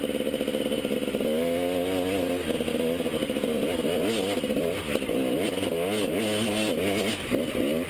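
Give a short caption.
Dirt bike engine on a steep rocky track.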